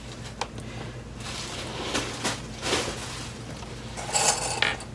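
Soft rustling of fabric pieces being handled and adjusted by hand, with a light click about half a second in and a louder rustle a little past four seconds. A faint steady hum underneath.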